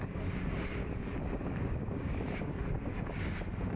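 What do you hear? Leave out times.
A small motorboat's engine running steadily underway, with wind buffeting the microphone.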